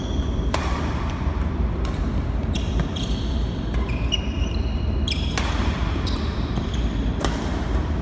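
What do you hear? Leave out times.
Badminton rallies on an indoor court: rackets striking the shuttlecock with sharp cracks, and shoes squeaking briefly and often on the court floor, over a steady low hum.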